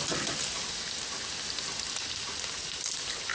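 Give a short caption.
Potatoes, sausage and bacon sizzling steadily in a hot cast iron skillet, with a few sharp cracks as eggs are broken over the pan.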